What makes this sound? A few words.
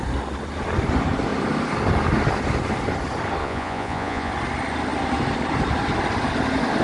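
diesel train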